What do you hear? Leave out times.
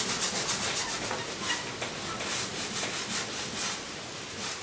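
Small sponge roller worked quickly back and forth over a canvas, laying on acrylic paint.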